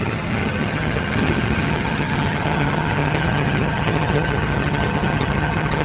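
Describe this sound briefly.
Wood-Mizer portable bandsaw mill running, its engine driving the band blade through a stack of wooden cants.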